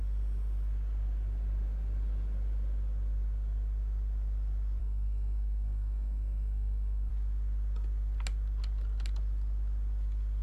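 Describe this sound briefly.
A steady low hum.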